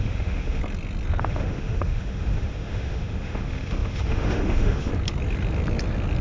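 Mountain bike rolling fast down a dirt forest trail: a steady rumble of wind on the microphone and tyres on the dirt, with scattered sharp clicks and rattles from the bike over the bumps.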